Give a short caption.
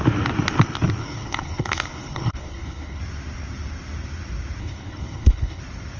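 Wood campfire crackling.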